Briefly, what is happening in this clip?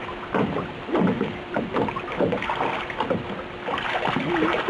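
A child swimming, arms and legs splashing the water in an irregular run of splashes.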